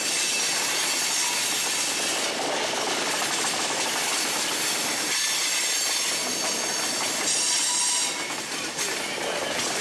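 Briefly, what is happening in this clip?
Freight cars of a passing mixed freight train (gondolas, flatcars, tank cars) rolling by on curved track, a steady loud rumble and clatter. Wheel flanges squeal on the curve, high whines that come and go several times.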